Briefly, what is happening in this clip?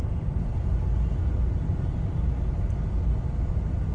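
Busy city road traffic.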